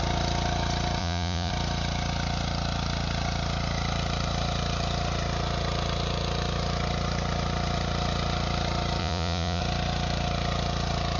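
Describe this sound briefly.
Engine of an 11 hp walk-behind power weeder running steadily under load as its rear rotary tiller churns dry soil.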